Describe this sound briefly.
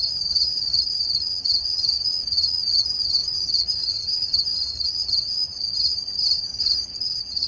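Crickets chirping.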